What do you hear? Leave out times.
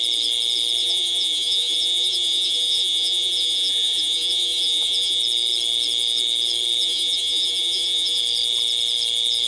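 Night chorus of insects.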